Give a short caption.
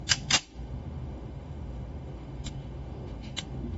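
Metallic clicks from a Browning Hi-Power 9mm pistol being handled as it is made ready to fire.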